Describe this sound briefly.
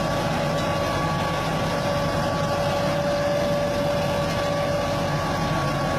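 An engine running steadily at constant speed, with a steady whine over its hum.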